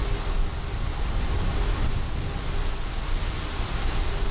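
Wind buffeting the microphone: a loud, gusty rush with a heavy low rumble that rises and falls.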